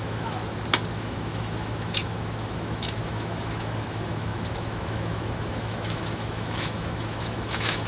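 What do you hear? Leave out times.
A steady low mechanical hum under scattered light clicks and taps from hands working on a folding e-bike's frame.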